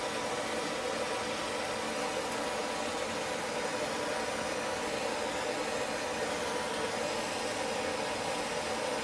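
Handheld propane torch burning with a steady hiss while its flame heats a copper water pipe joint, getting it hot enough for the solder to be drawn into the fitting.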